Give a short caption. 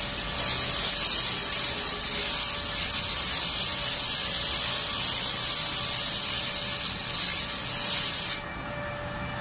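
Pulsed rust-removal laser ablating rust from a steel plate, giving a steady, loud, high-pitched hissing buzz.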